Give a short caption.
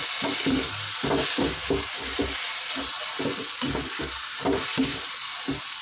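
Wooden spatula stirring and scraping grated-carrot halwa in a nonstick pan as it roasts in ghee, with a steady sizzle underneath.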